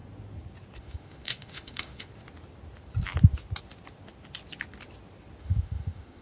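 Light plastic clicks and taps from handling a small lip gloss tube and its cap, with soft low knocks about three seconds in and again near the end.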